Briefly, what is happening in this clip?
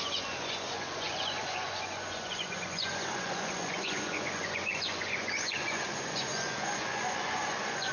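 Outdoor nature ambience: many short bird chirps and calls over a steady high-pitched insect drone.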